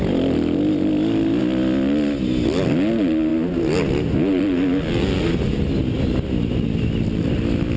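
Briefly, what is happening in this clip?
Motocross bike engine, heard from the rider's helmet, revving up and falling back over and over as the rider accelerates, shifts and backs off around a dirt track.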